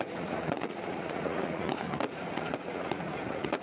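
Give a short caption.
Fireworks display: dozens of sharp bangs and cracks in quick, irregular clusters over a steady background noise.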